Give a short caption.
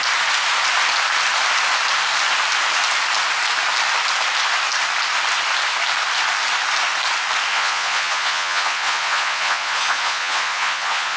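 Large audience applauding.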